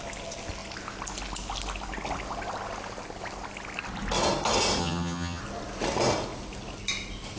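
Fried samosas lifted out of hot oil in a steel kadai with a wire-mesh strainer: faint crackle of the frying oil, then a few metal scrapes and clinks of the strainer against the pan and a steel plate, the loudest about four and a half seconds in.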